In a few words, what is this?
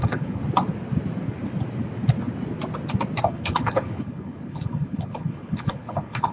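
computer keyboard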